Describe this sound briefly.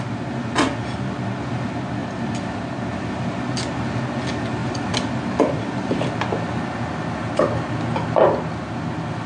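A few scattered sharp clicks and knocks of a kitchen knife on snow crab shell and a wooden cutting board as crab legs are cut open.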